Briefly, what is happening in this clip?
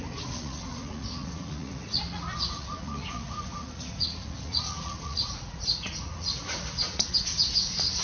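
Small birds chirping, with rapid series of short high notes and repeated lower calls, over a steady high thin whine and a low background rumble.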